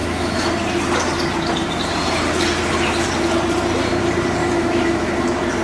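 Narrowboat's inboard engine running steadily at a slow cruising speed, a constant low hum.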